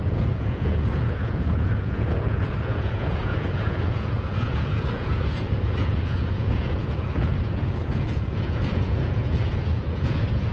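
Freight train cars rolling past with a steady heavy rumble, the wheels clicking over rail joints, more distinctly from about four and a half seconds in.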